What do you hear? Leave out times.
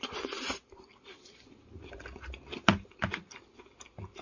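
A person chewing mouthfuls of curry rice close to the microphone, with irregular wet clicks and smacks.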